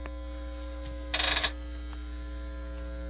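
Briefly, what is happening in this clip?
Steady electrical mains hum, low and buzzy with many overtones, from the wired-up audio rig.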